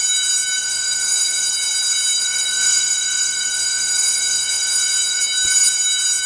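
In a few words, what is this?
school bell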